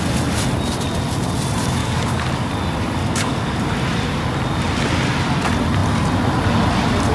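Steady low rumble of wind on the microphone, with a few faint clicks scattered through it.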